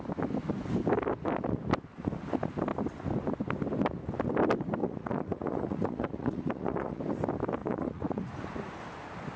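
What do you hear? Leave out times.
Wind buffeting an outdoor microphone in uneven gusts.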